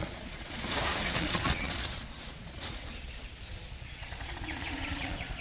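Tissue paper rustling and crinkling as a shoe is pulled out of its wrapping in a cardboard shoebox, loudest about a second in. Faint bird chirps follow near the middle.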